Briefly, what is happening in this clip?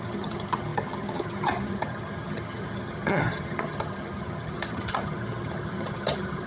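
Scattered light clicks and knocks of plastic parts as a mini food processor's lid and motor unit are fitted onto its bowl.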